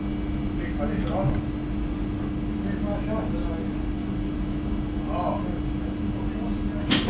Durchfahrt in Mülenen bei Bern Spiez
Durchfahrt in Mülenen bei Spiez, es geht alpwärts in Richtung Bern und Wallis
Spiez, Schweiz, 8 July 2011, ~15:00